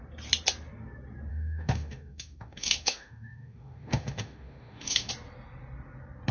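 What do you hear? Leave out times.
Sharp clicks and snaps, about a dozen and some in quick pairs, from a spring-loaded desoldering pump being cocked and fired at a motherboard's capacitor through-holes to clear out solder so the capacitor's leads will pass, over a low hum.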